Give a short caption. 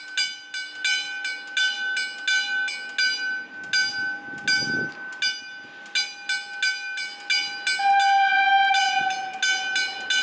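Level-crossing warning bell ringing in rapid, evenly repeated strokes, the crossing's signal that a train is approaching.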